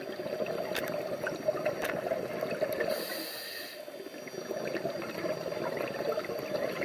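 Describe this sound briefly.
A scuba diver breathing through a regulator underwater.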